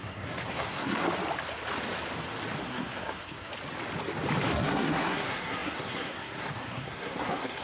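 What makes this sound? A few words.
water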